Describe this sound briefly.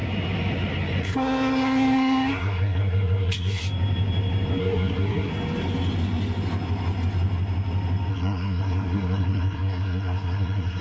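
EMD WDG4 diesel locomotive's two-stroke V16 engine working under load as it pulls a passenger train out, the drone slowly growing louder as it comes closer and passes.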